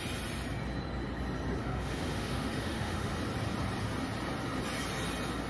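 Union Pacific diesel locomotive passing close by, its engine and wheels on the rails making a loud, steady rumble.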